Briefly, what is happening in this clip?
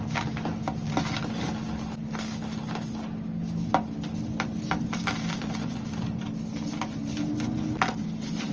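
Hands crushing moulded blocks of compressed baking soda: a run of crisp crunches and crackles as the blocks crumble into powder, with scattered sharper cracks.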